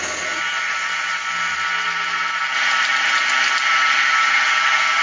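Sieg SX2P mini-mill running with its end mill facing a mild steel block: a steady motor whine mixed with the noise of the cut, getting louder about two and a half seconds in.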